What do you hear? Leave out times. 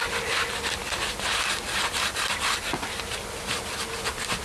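A wooden stick scraping and gouging into dirt, digging a shallow trench in irregular, repeated strokes. A few sharper knocks stand out.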